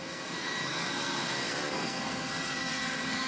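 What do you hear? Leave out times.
Radio-controlled scale model helicopter flying.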